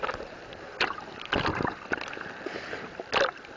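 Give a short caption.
Seawater splashing and sloshing in irregular bursts as the camera breaks the surface and dips back under.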